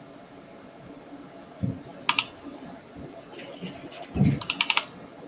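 Scattered sharp clicks of computer keys over near silence: a single click about two seconds in, a quick run of about five around four and a half seconds in, and a few single clicks near the end. A couple of soft low thumps come in among them.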